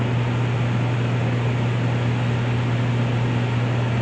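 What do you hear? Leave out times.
Steady low electrical hum with an even hiss from running reef-aquarium pumps and equipment.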